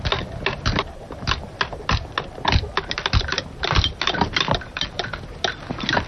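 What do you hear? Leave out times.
Hammer striking a chisel on a stone block: a stonemason carving.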